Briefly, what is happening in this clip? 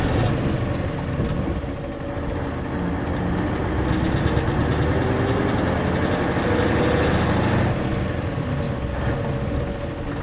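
Running sound of a non-step city route bus heard from inside the cabin.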